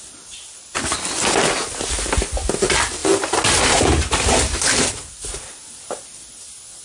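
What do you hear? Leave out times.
Handling noise.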